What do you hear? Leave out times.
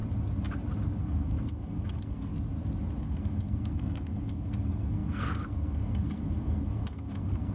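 Small screws being started and driven with a precision screwdriver into 3D-printed plastic trailer beams, with the plastic parts handled and shifted: scattered light clicks, ticks and scrapes over a steady low hum.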